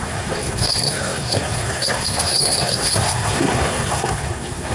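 Small metal fishing rod bells jingling lightly in short runs, about a second in and again from two to three seconds in. Under them a stick scrapes and knocks in gravelly dirt, with a faint trickle of water behind.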